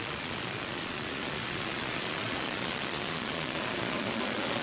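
Jet engines of a taxiing airliner: a steady rushing noise with a faint low hum underneath.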